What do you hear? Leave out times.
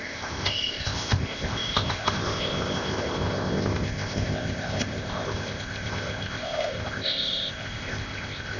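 Roadside traffic ambience: passing vehicles running, with indistinct voices of onlookers and a couple of short high beeps.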